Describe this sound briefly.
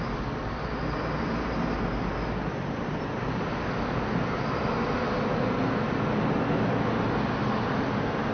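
Steady rumble of distant engines.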